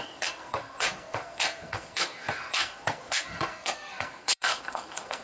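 A football tapped rapidly between a child's trainers on paving slabs, in a quick footwork drill: a steady run of sharp touches, about three a second, growing fainter near the end.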